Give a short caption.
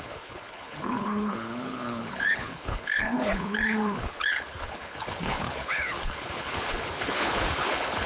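Animal calls.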